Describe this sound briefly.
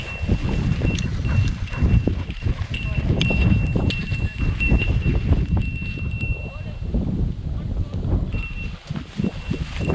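A bell on a French Brittany's collar rings steadily as the dog works through dry grass and cattails.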